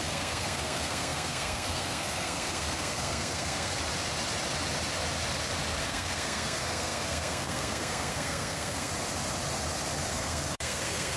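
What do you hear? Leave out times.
Steady rushing of a small waterfall splashing down a rock face onto stones.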